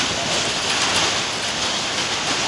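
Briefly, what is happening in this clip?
Hail falling hard: a steady, dense clatter of many stones striking the field and stands.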